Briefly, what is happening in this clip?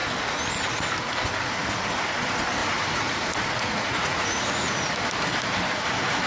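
HO-scale model freight train rolling along the layout track: a steady hiss of metal wheels on rail.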